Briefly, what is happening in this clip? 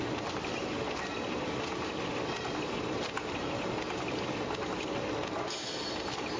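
Horizontal coil eye-through wrapping machine running.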